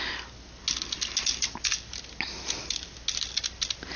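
Typing on a computer keyboard: a quick, irregular run of key clicks starting about a second in.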